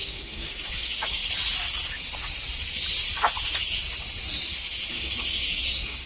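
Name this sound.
animal call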